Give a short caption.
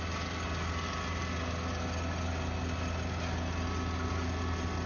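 Engine of a vehicle towing a turf seeder, running steadily at constant speed with a strong low hum.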